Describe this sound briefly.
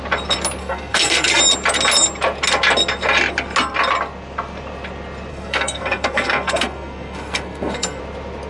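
Steel tie-down chain clanking and a ratchet load binder being worked by hand, its pawl clicking in irregular runs, while the chain is tightened over a dozer on a lowboy trailer.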